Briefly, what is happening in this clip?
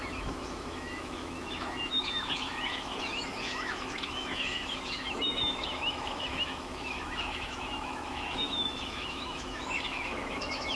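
Wild birds chirping and calling, many short overlapping calls throughout, over a steady low background noise.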